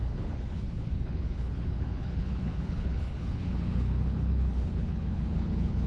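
Steady low rumble of a custom tow truck driving on the road, with engine, tyre and wind noise heard from its open flatbed.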